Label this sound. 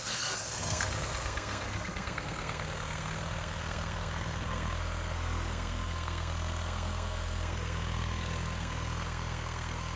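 car engine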